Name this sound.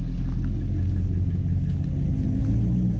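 truck engine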